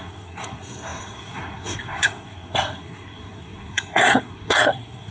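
A woman coughing: two hard coughs about three and a half and four and a half seconds in, with a couple of smaller coughs or throat-clearing sounds before them.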